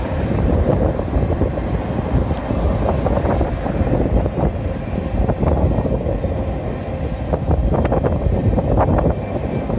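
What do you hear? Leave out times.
Norfolk Southern intermodal freight train rolling across a bridge: a steady rumble of wheels on rails, with occasional clanks.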